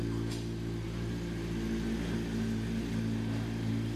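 Honda CBR1100XX Blackbird's inline-four engine idling steadily, without revving.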